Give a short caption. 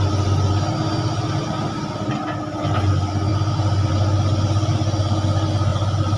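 Komatsu long-reach excavator's diesel engine running while it digs mud.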